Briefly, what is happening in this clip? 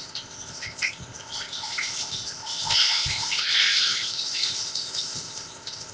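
Breaded eggplant sticks deep-frying in hot oil in a frying pan: a steady sizzle and crackle that swells a few times, with scattered knocks of a wooden spatula against the pan.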